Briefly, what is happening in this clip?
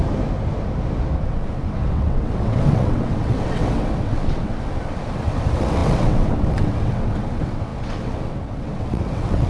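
Wind buffeting the microphone in gusts.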